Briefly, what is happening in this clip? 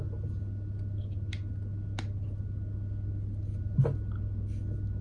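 LEGO pieces being handled and pressed together by hand.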